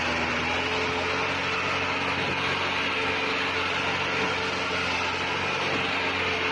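Massey Ferguson 385 tractor's four-cylinder diesel engine running hard at a steady pitch under heavy load as it pulls a fully laden sugarcane trolley.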